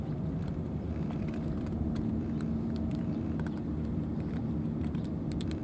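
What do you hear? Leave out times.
Cats eating from trays, their chewing heard as scattered small clicks and crunches, over a steady low engine hum.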